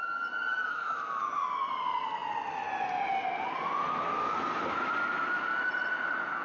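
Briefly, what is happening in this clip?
Emergency vehicle sirens on responding fire apparatus and an ambulance. A wail siren rises and falls in long sweeps, each cycle climbing fast and falling slowly.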